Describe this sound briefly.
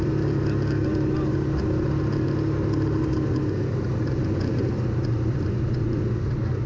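Off-road vehicle's engine running under way on a gravel trail, with steady tyre and wind noise.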